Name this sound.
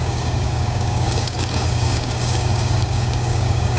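sugarcane harvester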